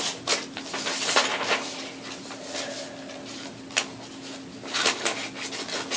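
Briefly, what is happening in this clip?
Scissors cutting out a paper shape: irregular snips and paper rustling in short runs, with a few quieter pauses.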